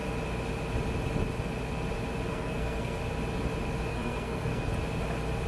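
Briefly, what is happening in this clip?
LG window air conditioner running: a steady rush of fan noise with a few constant tones over it.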